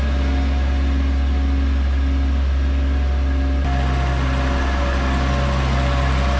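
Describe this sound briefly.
Bobcat MT100 mini skid steer's engine running steadily up close.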